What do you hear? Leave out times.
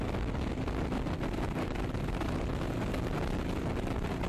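Harley-Davidson Sportster Iron 883's air-cooled V-twin running at a steady highway cruise, heard from the saddle, with heavy wind rushing over the microphone.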